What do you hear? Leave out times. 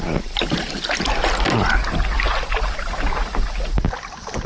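Water splashing beside a kayak's hull.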